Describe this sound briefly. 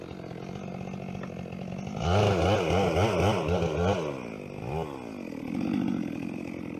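Two-stroke chainsaw revved to full throttle in bursts and dropping back to idle between them.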